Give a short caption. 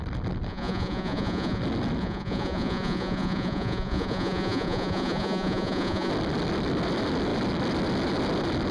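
Loud, steady wind rush on the microphone of a motorcycle cruising at road speed, with the bike's running engine under it.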